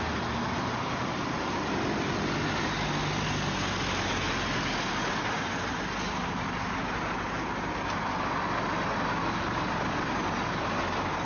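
Diesel engines of articulated lorries running along the road: a curtainsider lorry moving off away and a Scania tractor unit with a flatbed trailer coming closer, over steady road noise.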